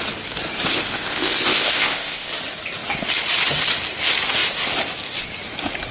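Bursts of rustling and scraping as the rope of a snagged fishing magnet is tugged hard, several times over the few seconds.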